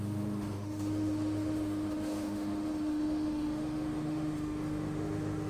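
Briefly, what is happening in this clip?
Briggs & Stratton 300E Series 125 cc single-cylinder engine on a walk-behind lawn mower running steadily while being pushed through grass, its note shifting slightly now and then. The engine was recently started and is still warming up.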